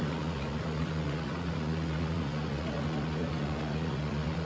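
HO scale model train rolling past: a steady hum with one low, constant tone under an even rolling hiss.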